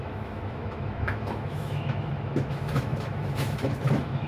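Kitchen handling sounds at a fridge-freezer: a few light knocks and clicks, then a louder knock near the end as the freezer door is opened, over a steady low hum.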